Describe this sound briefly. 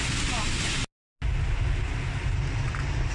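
Steady low rumble inside a GO Transit bilevel passenger coach under way.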